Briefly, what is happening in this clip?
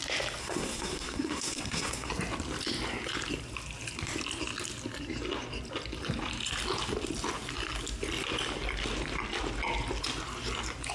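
Close-miked eating sounds: people chewing and tearing apart boiled chicken with many small wet clicks and crackles.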